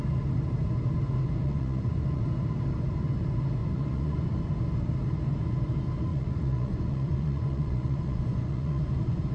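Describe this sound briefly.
Steady cabin noise of a Boeing 777-300ER in flight, heard from a window seat beside the wing: a deep, even drone from the GE90-115B engines and the airflow, with a thin steady high tone over it.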